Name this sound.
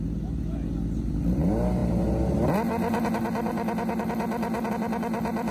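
motorcycle engine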